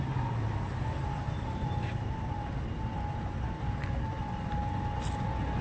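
Truck engine running close by over road traffic noise, a steady low rumble with a faint whine that sinks slightly in pitch. A few light clicks sound above it.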